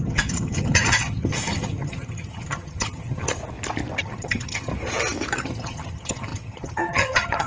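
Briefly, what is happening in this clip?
Forks and spoons clinking and scraping on plates while spaghetti and fried chicken are eaten, in many short irregular clicks.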